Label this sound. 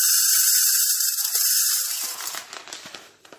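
pouring lentils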